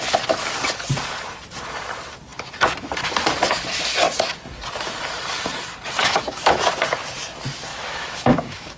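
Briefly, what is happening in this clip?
Pages of heavy-paper sketchbooks being turned and handled: irregular rustles and flaps of paper with a few short, sharper knocks.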